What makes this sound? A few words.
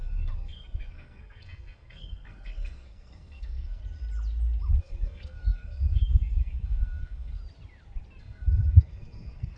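birds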